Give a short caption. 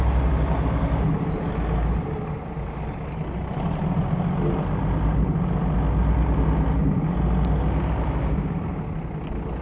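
Passenger train running along the track, heard from an open window of the car: a steady drone and the rumble of the running gear.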